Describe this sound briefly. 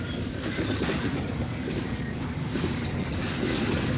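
Double-stack intermodal freight train cars rolling past close by: a steady, heavy rumble of steel wheels on rail, with scattered sharp clicks and clanks.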